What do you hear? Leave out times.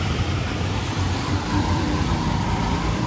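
Street traffic: vehicle engines running, with a steady wash of road noise.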